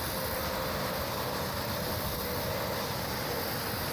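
Steady, even background hum and hiss with no distinct events.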